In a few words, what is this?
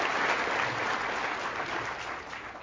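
applause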